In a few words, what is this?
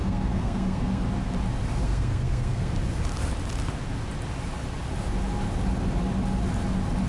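outdoor ambience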